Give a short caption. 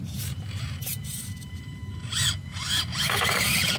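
Axial SCX24 1/24-scale RC crawler climbing rock: its tyres and chassis scrape and scrabble against the stone in short bursts.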